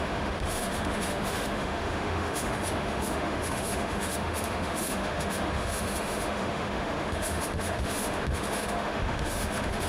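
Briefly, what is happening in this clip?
Pen nibs scratching on drawing paper in short bursts of strokes with pauses between: a chisel-tip marker colouring in, and later a fine black pen drawing lines.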